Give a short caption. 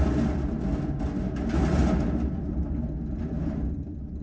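Potatoes tumbling out of a tipped wooden pallet box into a metal hopper, a dense rumbling rattle over the running engine of a Merlo telehandler.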